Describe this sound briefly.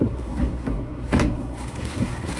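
Clear plastic bags rustling and crinkling as gloved hands handle them, with a few irregular dull knocks.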